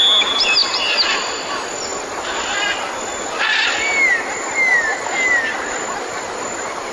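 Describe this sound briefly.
Several birds calling and chirping, overlapping short whistles, slurred notes and chirps.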